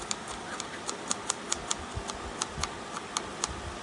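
A large kitchen knife chopping cabbage on a wooden cutting board. Quick, even strokes knock the blade on the board about four or five times a second.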